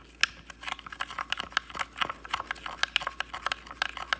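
Wooden chopstick stirring salt and water in a plastic tray compartment: quick, irregular ticks and scrapes of wood against plastic, several a second.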